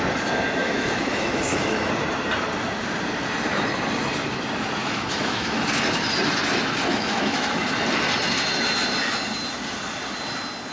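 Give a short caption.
Double-stack container well cars of a freight train rolling past, the wheels clicking over rail joints with a faint occasional squeal.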